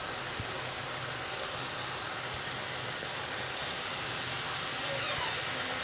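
Strips of shankarpali dough deep-frying in hot oil in a kadhai: a steady sizzle that grows slightly louder in the second half, with a couple of faint ticks.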